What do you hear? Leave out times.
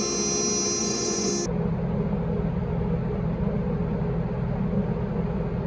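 CNC router spindle whining steadily as it mills a carbon fiber switch panel, several held tones over a rushing noise.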